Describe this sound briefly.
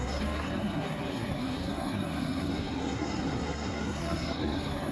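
Automated side-loader garbage truck's diesel engine and hydraulics working the lift arm to pick up and dump a cart.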